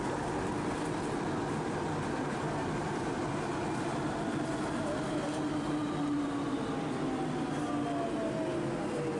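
Interior running noise of a Siemens VAL 208 rubber-tyred automated metro train in a tunnel. From about five and a half seconds in, the traction motors' whine falls steadily in pitch as the train slows into a station.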